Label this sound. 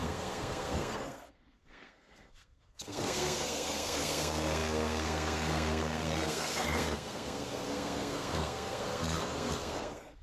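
pressure washer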